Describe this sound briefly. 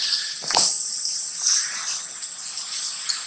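Steady high-pitched insect drone.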